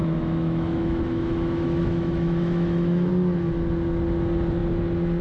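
A 50 hp outboard motor on a speedboat running fast, with a steady engine note over the rush of hull and wake water. Its pitch drops slightly right at the start and shifts a little again about three and a half seconds in.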